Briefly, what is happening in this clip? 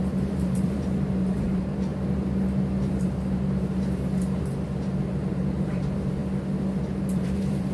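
Steady low mechanical hum running without change, with faint scattered clicks and rustles of fabric being handled.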